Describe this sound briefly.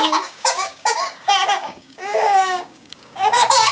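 Babies laughing: one baby laughs in quick bursts of giggles.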